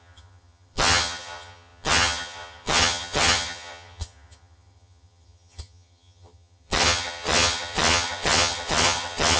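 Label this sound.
revolver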